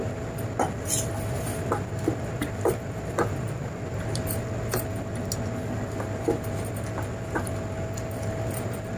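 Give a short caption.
Eating by hand: fingers squishing rice and chicken curry against a steel plate, and chewing, heard as scattered soft wet clicks and smacks, a dozen or so spread irregularly, over a faint steady hum.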